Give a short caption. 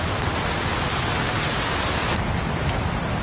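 Steady rain falling, with a deep rumble underneath and scattered sharp ticks of drops striking nearby surfaces.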